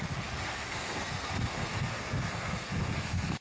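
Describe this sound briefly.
Silty water from soil liquefaction flowing and gurgling across a flooded street: a steady rush of water with irregular low gurgles.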